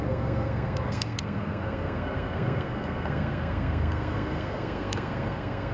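Outdoor urban background noise: a steady low rumble with a faint hum and a few sharp clicks, about half a second in and again near the end.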